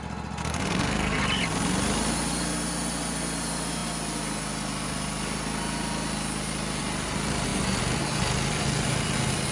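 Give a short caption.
Wood-Mizer LT35 hydraulic sawmill's engine running steadily, with a sharp knock or two early on as a cant hook bites the log.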